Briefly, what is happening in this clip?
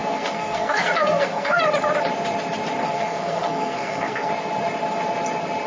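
Small clicks and knocks of handling at a kitchen sink over a steady two-note hum, with a few short wavering pitched calls.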